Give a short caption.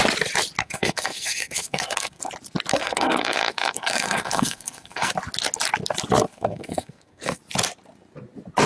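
Trading-card packaging being handled and opened: plastic wrap and pack wrappers crinkling and tearing, in irregular bursts with short pauses between them.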